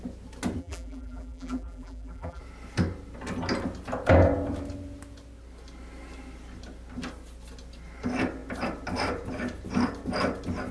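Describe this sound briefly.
Steel lathe tooling being handled: a keyed drill chuck and other tools clink and clatter against each other and the machine. The sound comes as scattered clicks.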